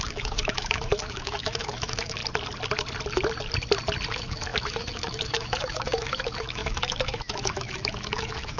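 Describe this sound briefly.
Running water: a stream or small cascade flowing and splashing steadily over rocks.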